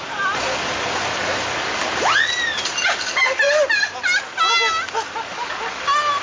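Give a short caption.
People's voices and laughter.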